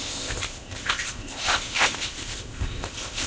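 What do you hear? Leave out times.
Scissors cutting through plastic wrap, bubble wrap and packing tape around a box, with the plastic crinkling and rustling in irregular bursts and sharp snips.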